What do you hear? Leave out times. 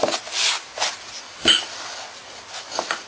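Rolling pin rolling out pastry dough on a floured wooden board: a soft rubbing, scraping sound, with a few sharp knocks as the pin and dough hit the board.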